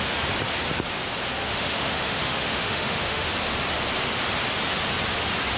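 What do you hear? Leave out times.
Water rushing over the rocks of a shallow creek, a steady even wash of sound.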